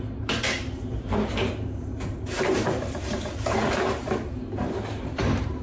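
Objects being handled and moved about: a run of short rustles and clicks, with one sharp knock about five seconds in.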